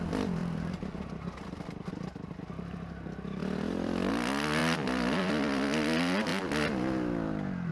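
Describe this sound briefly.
Dirt bike engine heard from the rider's helmet, revving up and dropping back over and over as the rider works the throttle and shifts gears.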